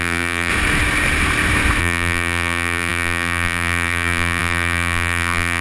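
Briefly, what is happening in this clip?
Steady wind and road noise from a Honda motorbike riding along, with its engine running underneath at an even pace.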